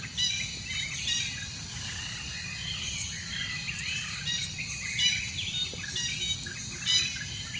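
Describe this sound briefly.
Outdoor ambience of birds chirping: many short, quick chirps scattered throughout, over a steady low rumble and faint steady high tones.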